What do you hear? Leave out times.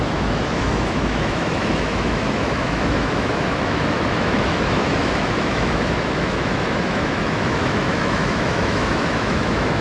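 Gentle surf washing steadily onto a shallow sandy beach.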